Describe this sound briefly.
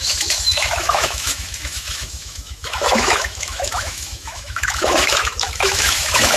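Shallow muddy pond water splashing and sloshing in irregular bursts as someone wades through it and sweeps a hand net along the bottom to catch fish.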